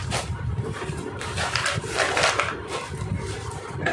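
Woven plastic rice sack rustling and crinkling in irregular bursts as it is handled and smoothed flat on a table.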